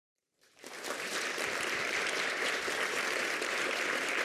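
Audience applauding, starting out of silence about half a second in and holding steady.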